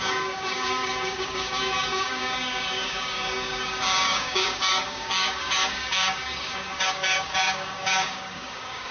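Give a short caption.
Lorries in a convoy driving past, sounding their air horns.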